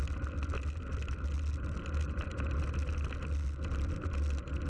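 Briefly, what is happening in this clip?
Steady, loud low rumble of wind buffeting the microphone of a camera riding on a moving mountain bike.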